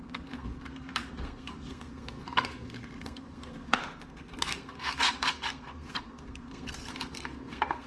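Plastic-and-cardboard packaging of a makeup brush being pried and torn open by hand: irregular crinkling and clicking, with a few sharper snaps.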